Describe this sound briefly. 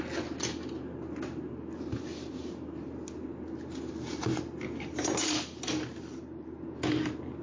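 Handling noise from a plastic action figure and its cape: scattered clicks, taps and rubbing as the parts are fitted and the figure is set on a wooden shelf.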